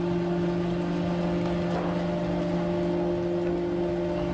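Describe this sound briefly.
Hydraulic power unit of a horizontal cardboard baler running under load with a loud, steady hum as the ram pushes a finished bale out of the chamber.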